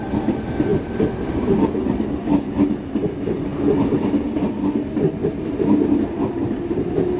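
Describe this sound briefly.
A Sydney Trains Tangara double-deck electric train departing.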